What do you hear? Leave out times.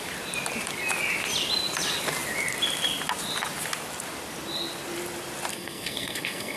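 Outdoor ambience of birds chirping in the trees, with scattered sharp clicks and crunches from someone walking.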